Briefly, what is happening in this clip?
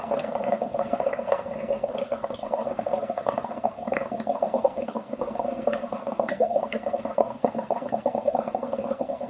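Air blown through a metal straw into a glass of soapy water: steady bubbling and gurgling with fine crackles as foam builds up over the rim.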